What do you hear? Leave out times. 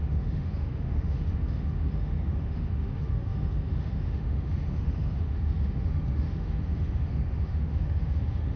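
Ferry's engines and machinery running, heard on board: a steady low rumble with a faint, steady whine above it.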